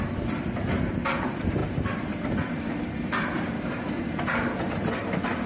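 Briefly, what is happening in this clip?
Tracked hydraulic excavator's diesel engine running steadily under load as it lifts a steel pipe slung from its bucket, with frequent irregular metal clanks and knocks.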